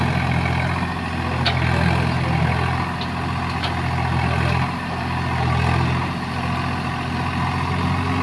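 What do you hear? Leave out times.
Swaraj 735FE tractor's three-cylinder diesel engine, its speed rising and falling in turn as the tractor manoeuvres with a loaded tipping trolley.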